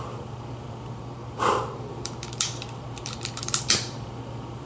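Short puffs of breath blown at the flame of a lit long-nosed utility lighter, about one and a half seconds in and again about three and a half seconds in, with a run of sharp clicks between them.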